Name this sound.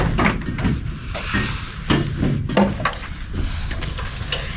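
ratchet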